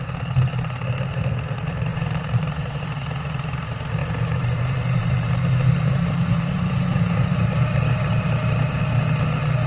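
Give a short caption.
Yamaha Virago XV535's air-cooled V-twin engine running steadily while the motorcycle is under way, with small changes in engine speed.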